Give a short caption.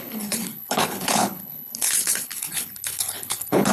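Tin snips cutting through a large abrasive cutting disc, making irregular runs of sharp snaps and crackles as the blades bite and the disc breaks, with short pauses between cuts.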